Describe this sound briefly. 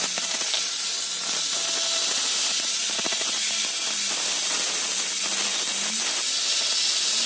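Hand-held angle grinder with an abrasive disc grinding the edge of a large clam shell: a steady high hiss of grinding over the motor's hum, which wavers slightly.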